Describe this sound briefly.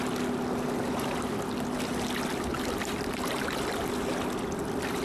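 Boat diesel engine running steadily over river water wash.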